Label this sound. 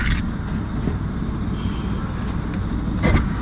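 rumble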